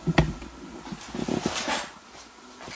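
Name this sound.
handling noise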